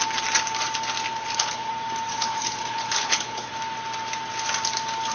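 Plastic zip-top marinade bag crinkling and rustling as it is handled, in irregular clusters of small crackles, over a steady high-pitched hum.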